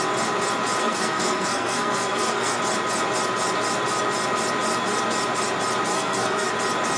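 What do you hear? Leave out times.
Benchtop metal lathe running steadily with a whine while a cut is fed across an aftermarket STIHL MS 660 chainsaw cylinder held in the chuck.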